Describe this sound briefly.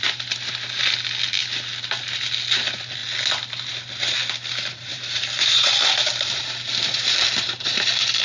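Packaging being handled, most likely plastic wrap.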